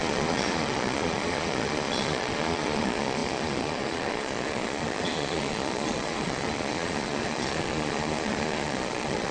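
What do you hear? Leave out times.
Vertical turret lathe running, its rotating table turning a large metal ring while the tool cuts: a steady mechanical rumble and whir with faint scattered clicks.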